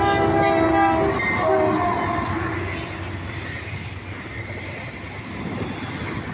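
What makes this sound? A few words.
freight train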